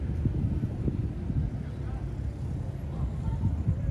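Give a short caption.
Street traffic: motor vehicle engines running and passing as a constant low rumble, with people's voices in the background.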